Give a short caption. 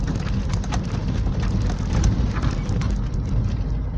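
Safari car driving over a rough dirt road: a steady, heavy rumble from the moving vehicle, with constant rattles and knocks as it jolts over the bumps.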